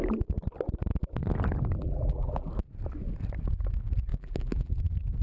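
Sound of moving water picked up by an action camera's bare microphone underwater: a loud low rumble with many crackles and clicks. It drops out briefly just before two and a half seconds in.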